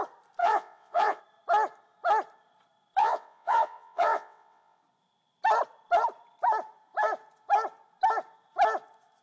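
Coonhound barking treed at the base of a tree: loud, evenly spaced chop barks, about two a second, with a short pause about halfway through.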